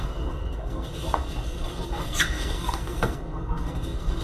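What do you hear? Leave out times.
A steady low rumble with a few sharp knocks and clicks of hand-tool work on a refrigerated trailer's wall.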